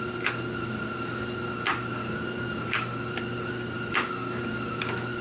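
Sharp plastic clicks and taps as a motorcycle helmet's shell is handled and turned over: four louder ones roughly a second apart, then a few fainter ones, over a steady background hum.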